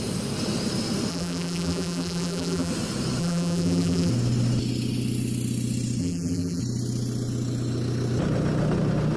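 A deleted and tuned Chevrolet Colorado ZR2's 2.8-litre Duramax four-cylinder turbodiesel idling, a steady low engine hum heard at the exhaust.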